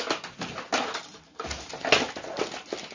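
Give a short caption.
Hard plastic toy-tower pieces and packaging being handled: irregular clacks, knocks and rustling.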